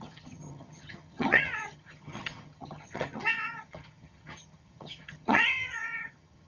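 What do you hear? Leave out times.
A cat meowing repeatedly.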